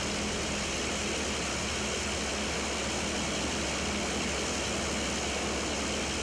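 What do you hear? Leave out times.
Fairey Firefly's Rolls-Royce Griffon V12 piston engine running steadily with the propeller turning, an engine-run demonstration on the ground.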